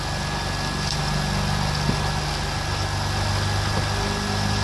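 Steady low mechanical hum, with a single faint click about a second in.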